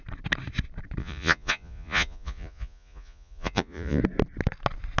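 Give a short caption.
Fingers handling a GoPro camera right at its microphone: irregular sharp knocks, clicks and scraping rubs.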